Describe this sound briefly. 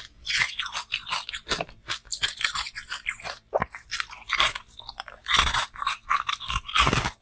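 Close-miked crunching of a hard frozen chunk being bitten and chewed, with rapid crackly crunches all through and a few sharper bites standing out.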